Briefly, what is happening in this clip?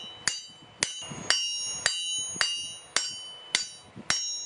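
A steady rushing noise with scattered taps.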